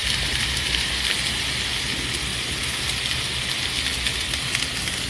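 Sliced bell peppers, onions and meat sizzling on a hot griddle on a gas grill, just sprayed with oil: a steady crackling hiss.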